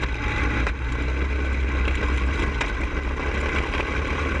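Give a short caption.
Go-kart engine running hard through laps of a dirt oval, heard from a camera mounted on the kart, its pitch rising and falling with the turns, over a heavy low rumble of wind and vibration on the microphone.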